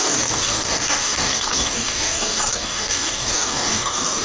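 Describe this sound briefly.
Vehicle cabin noise picked up by a dashcam microphone while driving.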